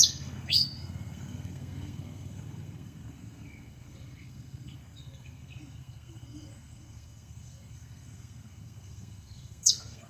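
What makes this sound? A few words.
saffron finch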